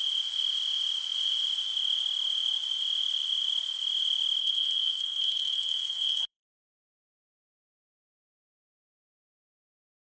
Marsannay-la-Côte, France - NATURE PRAIRIE Insects BG, Locusts, Crickets, Distant Dog Barking, France, LOOP
Marsannay-la-Côte, FRANCE
Combe de Pévenelle
REC: Sony PCM-D100 ORTF